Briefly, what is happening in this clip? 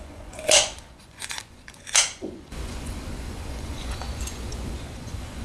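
Kitchen scissors snipping through the wing tips of a raw chicken.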